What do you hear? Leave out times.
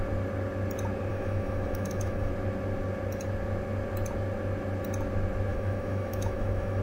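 Computer mouse clicks at irregular intervals, often two or three in quick succession, over a steady low electrical hum.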